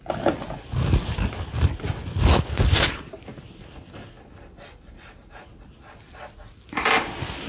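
Hands handling and rustling a cotton fabric strip beside a sewing machine. A cluster of scrapes and knocks comes in the first three seconds, then quieter handling, and another loud scrape about seven seconds in. The machine itself is not running.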